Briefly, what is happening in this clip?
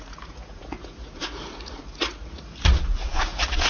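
Close-miked chewing and crunchy biting of breaded fried fast food, with many small wet mouth clicks.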